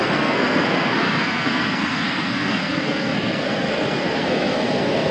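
Steady wash of ocean surf breaking on the beach.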